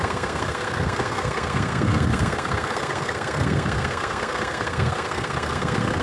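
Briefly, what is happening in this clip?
Sonalika tractor's diesel engine idling with a steady low rumble that swells now and then.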